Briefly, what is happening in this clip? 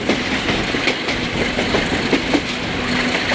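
Sulzer 12LDA28 12-cylinder diesel engine of a Romanian LDE diesel-electric locomotive running as the train travels, heard from the train together with the wheels clattering over rail joints and points and a steady rush of air.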